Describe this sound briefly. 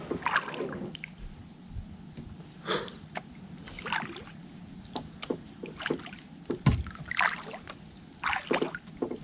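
Kayak paddling on calm, shallow water: irregular paddle splashes and drips.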